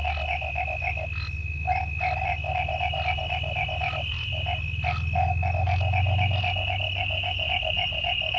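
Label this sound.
frog chorus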